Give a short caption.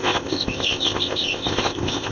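Flock of 19-day-old chicks peeping continuously in many short overlapping calls while pecking at grain in a plastic feeder, with frequent sharp pecking clicks. A steady low hum runs underneath.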